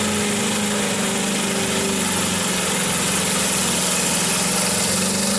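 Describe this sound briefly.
Lifted Chevrolet Z71 pickup's engine revving under load as the truck pushes through a mud pit on oversized tyres.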